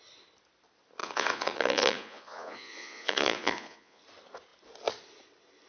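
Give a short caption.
Berber carpet being worked on a stair by hand and with carpet tools: irregular rustling, scraping and clicking as the carpet is pulled back, tucked and stretched.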